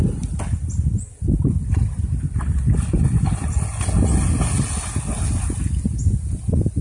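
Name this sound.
swimming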